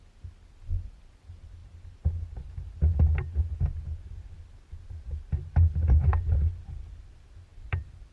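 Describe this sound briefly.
Irregular low thumps and rumbles from the boat deck and hull as people stand, shift and cast aboard, heard through the boat-mounted camera, with scattered sharp clicks.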